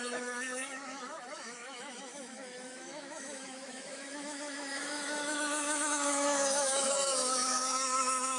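Radio-controlled model speedboat running flat out across the water, its motor giving a steady high-pitched buzzing note. It grows louder as the boat comes close and drops in pitch as it passes, about seven seconds in.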